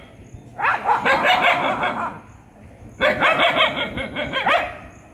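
Street dogs barking in two rapid flurries, each about a second and a half long, one starting about half a second in and the other about halfway through, as the tail of an earlier flurry fades at the start. The barking comes from a territorial standoff between dogs.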